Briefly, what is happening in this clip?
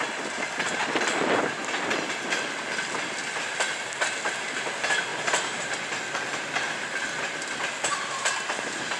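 Passenger train coaches rolling past, their wheels clacking irregularly over rail joints, with a thin steady whine running underneath.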